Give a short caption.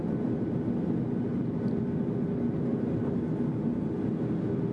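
Jet airliner's underwing engines at takeoff thrust, heard from inside the cabin over the wing as the plane lifts off and climbs: a steady, loud rush with several low steady hum tones that does not change.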